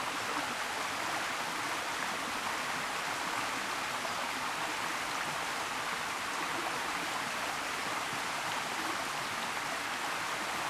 Conjunction between Chat To River & Lotus Stream, Maclehose Trail Sec., Tai Lam, Hong Kong - Conjunction between Chat To River & Lotus Stream
The recording is taken at a junction of the stream, Chat To River which is named for having 7 bridge constructed across as ""Chat"" is seven in Chinese, and Lotus Stream which is named for the stream from Lin Fa Shan (Lotus Hill) to the Tai Lam Chung Reservoir. You can listen to the soundscape of running water alongside some bird callings.
七渡河溪流建有有七條石橋橫跨連接路徑故而命名，蓮花石澗則起源自蓮花山流入大欖水塘，這點位於兩條水流的交匯點。你可以聽到流水伴著鳥鳴的聲景。
#Water, #Stream, #Bird